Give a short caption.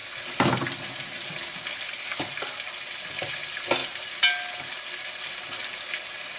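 Breaded chicken nuggets sizzling as they shallow-fry in oil in a pan, with repeated clicks and scrapes of a fork against metal bowls while more pieces are coated.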